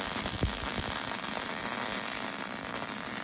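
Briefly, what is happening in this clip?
MIG welder arc crackling as a bead is laid on a cast-iron Dana 60 axle housing.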